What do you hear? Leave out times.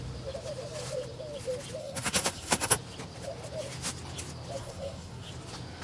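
Gloved hands pressing damp refractory mix into a wooden mold: faint scraping with a few short knocks.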